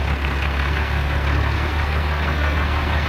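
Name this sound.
truck engine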